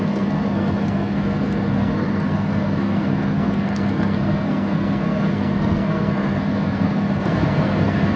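Steady low hum with an even hiss over it, unchanging throughout, in a kitchen where coconut milk is poured into a pan of simmering chicken curry and stirred in with a spatula.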